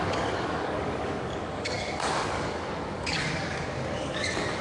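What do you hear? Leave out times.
Badminton rally.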